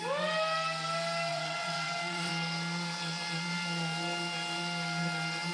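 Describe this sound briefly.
Dual-action orbital sander sanding body filler on a car panel.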